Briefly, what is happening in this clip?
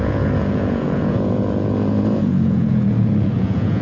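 Yamaha Vixion motorcycle's single-cylinder four-stroke engine running and revving up and down.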